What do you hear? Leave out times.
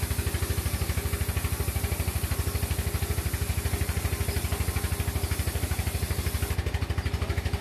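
Belt-driven band saw running steadily and cutting through a thick wooden board.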